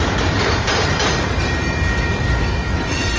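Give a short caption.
Freight train cars rolling past: a steady clatter of steel wheels over the rail joints, with a thin, steady wheel-flange squeal over it.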